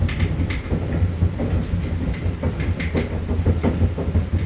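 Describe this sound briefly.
Saucer-style running wheel spun by a mouse running on it: a faint low rumble with irregular light ticks and clicks.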